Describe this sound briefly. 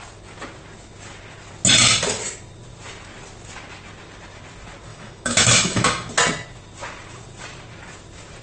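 Cutlery and a pot clinking and clattering against a stainless-steel sink during hand dishwashing with a soapy sponge, in four short bursts with quiet between.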